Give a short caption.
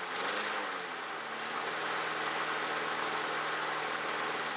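A Murray push mower's 5 1/4 hp Briggs & Stratton Quantum single-cylinder engine is pull-started on its freshly rebuilt carburetor.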